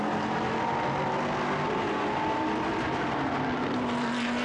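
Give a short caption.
Several high-performance car engines running on a racetrack, overlapping, their pitch falling and rising as the cars lift off, accelerate and pass.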